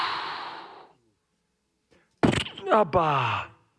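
A preacher's forceful breathy blow into the microphone, a rush of breath that fades away over about a second, used as a prayer exclamation over people being prayed for. About halfway through come two short voiced exclamations, each starting with a sharp pop and falling in pitch.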